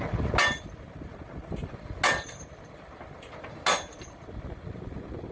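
WRAG Thrift post driver's hammer striking a post three times, about one and a half seconds apart, each blow a sharp clang with a short ringing. Under the blows the Morooka MST800 carrier's engine runs steadily.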